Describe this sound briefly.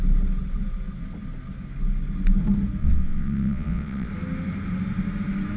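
Ford F-550 plow truck's engine running under load while plowing snow, heard from the hood.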